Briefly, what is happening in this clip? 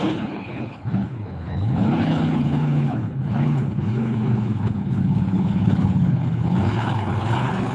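The Raminator monster truck's engine revving hard, its pitch climbing and falling over and over as the truck drives onto and over the cars.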